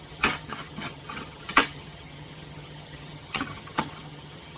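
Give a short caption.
Scattered clicks and taps of a sliding paper trimmer being worked on printed card: the clear clamp bar lifted and set back down, the card shifted, and the cutter head pushed along its rail.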